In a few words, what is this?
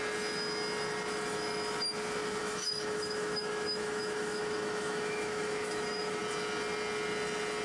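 machine tool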